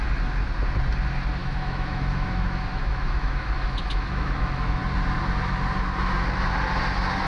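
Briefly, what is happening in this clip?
Steady road and engine noise heard from inside a car's cabin while cruising at highway speed, a continuous low drone.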